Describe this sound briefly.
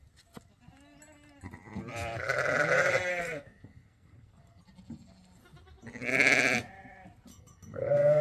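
Goats bleating.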